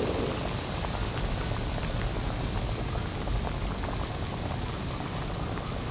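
Flour-battered pork pieces frying gently over a low flame in a wok of oil mixed with Planta margarine: a steady bubbling sizzle with many small crackles.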